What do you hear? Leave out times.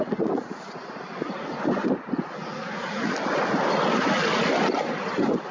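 Wind on the microphone over small waves washing across a shallow tidal islet.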